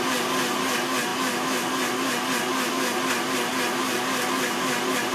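Electric mixer grinder switched on and running steadily, its motor whirring as the steel jar blends apple pieces, dates and milk into a milkshake.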